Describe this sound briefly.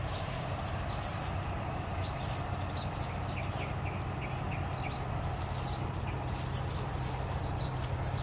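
Footsteps rustling through tall grass and brushing leaves, over a steady low hum.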